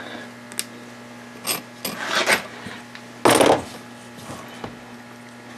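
Metal engine parts and tools being handled on a workbench: a few light clicks, some scraping, then a short, loud clatter about three seconds in.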